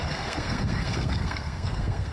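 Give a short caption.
Wind buffeting the microphone in uneven gusts over the steady wash of waves on a stony shore.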